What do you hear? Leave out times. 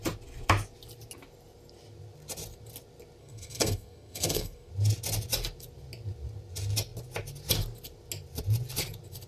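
Bench chisel paring end grain and walls inside the mortise of a quartersawn beech plane body: irregular short slicing and scraping cuts, each with a crisp crackle as shavings come off.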